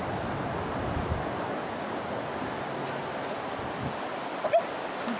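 Steady rushing wind noise on the microphone in an open field. About four and a half seconds in there is one brief, sharp, high-pitched sound.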